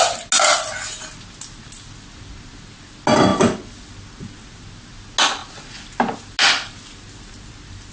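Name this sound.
blender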